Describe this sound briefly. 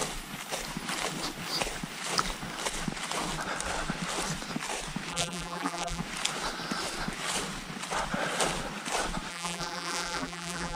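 Footsteps of someone walking through long meadow grass, a steady uneven run of soft steps and grass swishing.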